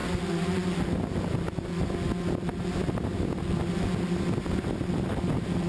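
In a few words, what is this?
drone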